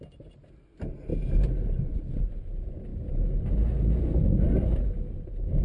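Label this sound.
car engine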